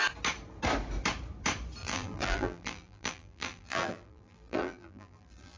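Hammer blows on a steel tractor plough disc, about eleven sharp metallic strikes at roughly two to three a second, stopping a little before the end. The blows are knocking off the section cut out with the angle grinder.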